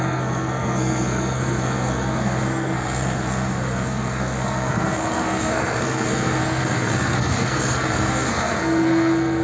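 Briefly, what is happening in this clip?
A JCB machine's diesel engine running steadily, swelling slightly a few times as it works.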